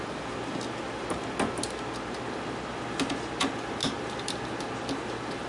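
Irregular light clicks and ticks of a small screwdriver turning screws into a MacBook Pro laptop's logic board, with a few louder clicks about one and a half seconds in and three to four seconds in, over a steady low room hum.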